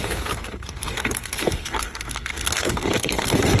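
Plastic packaging crinkling and crackling as it is handled, in irregular small crackles.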